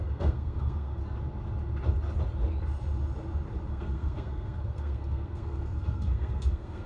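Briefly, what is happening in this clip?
Diesel railcar running with a steady low rumble and a few sharp clicks from the wheels over rail joints as it slows into a station.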